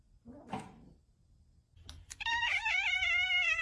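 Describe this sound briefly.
A few soft knocks and thumps.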